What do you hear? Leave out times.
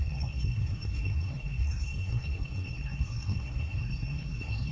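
Outdoor ambience.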